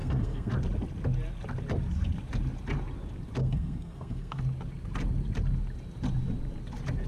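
Small waves slapping irregularly against the hull of a Weta trimaran sailing slowly, over a low rumble of wind on the microphone.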